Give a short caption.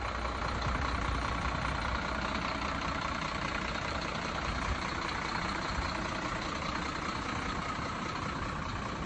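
Mercedes-Benz Axor 2633 cement mixer truck's diesel engine idling steadily.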